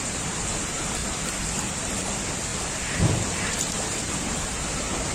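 Wind blowing through trees with leaves rustling, a steady even hiss. A brief low thump comes about three seconds in, followed by a couple of faint ticks.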